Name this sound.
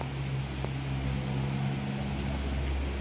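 motor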